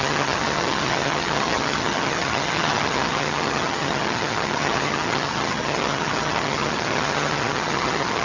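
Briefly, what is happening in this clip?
Rushing water of the South Platte River running a little high in spring flow.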